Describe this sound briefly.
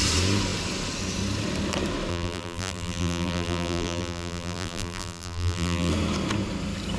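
An engine running steadily.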